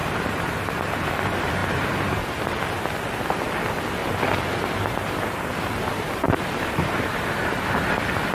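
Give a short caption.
Steady hiss and crackle of an old 1930s film soundtrack, with a faint hum and scattered sharp clicks and pops.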